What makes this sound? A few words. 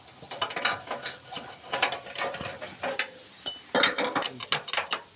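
metal clinking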